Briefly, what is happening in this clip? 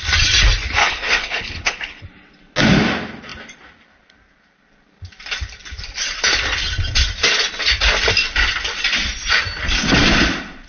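Rapid, irregular clattering and knocking, many sharp strokes in clusters, as soldiers move through a smoke-filled room.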